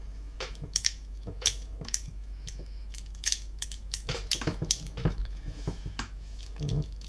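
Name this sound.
toy pen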